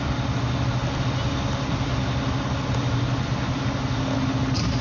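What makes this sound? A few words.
fire truck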